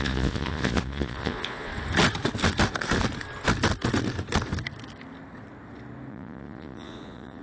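A bicycle crashing: rough rattling and rumbling turn into a string of hard clattering knocks as the front wheel is jammed by a dropped bike light battery and the bike flips, the loudest knocks between about one and a half and four and a half seconds in. After that it settles to a quieter low steady hum.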